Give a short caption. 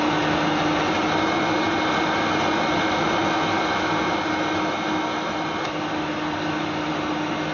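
Hoover Turbomaster upright vacuum cleaner running with its brush roll spinning: a steady motor whir with a hum and a faint high whine.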